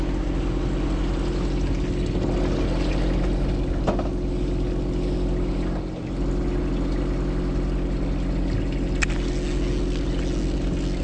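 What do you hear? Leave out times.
Fishing boat's engine running steadily: a constant low hum made of several steady tones.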